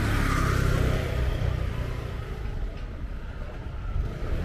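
A motor scooter passing close by, its engine swelling in the first second and then fading. Steady low street rumble remains.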